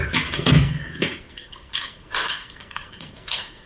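Handling noise as an apple and a peeler are picked up from a table: a dull thump a little under a second in, then scattered light knocks and brief scrapes.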